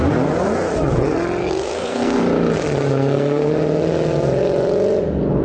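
Performance car accelerating hard, its engine note climbing with a gear change about a second in, then held at high revs.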